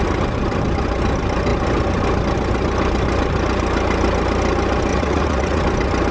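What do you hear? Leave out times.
Old R-model tractor's engine idling steadily.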